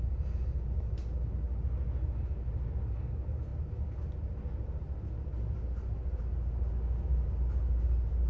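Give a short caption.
Fujitec elevator car travelling down its shaft.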